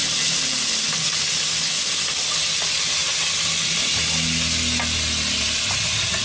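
Diced white onion sizzling in hot oil in a cast iron Dutch oven as it is scraped in from a plate with a wooden spatula, a steady frying hiss with a few light taps of the spatula.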